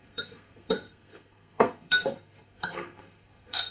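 A metal fork clinking against a ceramic bowl while taking salad from it: about six sharp clinks spread irregularly, each ringing briefly.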